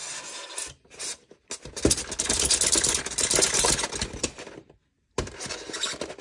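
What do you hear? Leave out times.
Clear plastic wrap crinkling and a styrofoam packing insert rubbing and scraping as they are handled, in irregular bursts.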